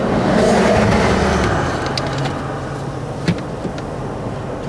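A car passing by, rising to a peak about a second in and then fading away. A single sharp click comes about three and a half seconds in.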